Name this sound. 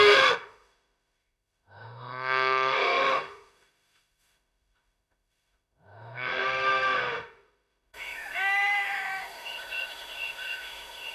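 cow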